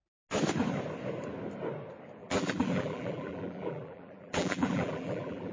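Heckler & Koch G3 / CETME 7.62 mm battle rifle firing three bursts about two seconds apart. Each burst begins sharply and trails off with echo until the next.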